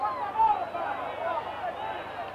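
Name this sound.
crowd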